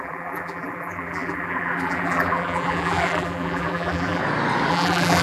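A motor vehicle approaching and passing close by, its engine and road noise growing steadily louder over several seconds to a peak at the very end.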